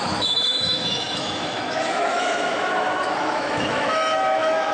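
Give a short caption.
Indoor basketball game echoing in a gym: the ball bouncing on the hardwood floor, short high squeaks, and players and onlookers calling out.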